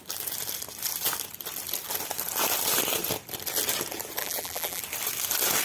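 Clear plastic packaging of a diamond-painting kit crinkling and crackling as hands open it, loudest about two and a half seconds in and again near the end.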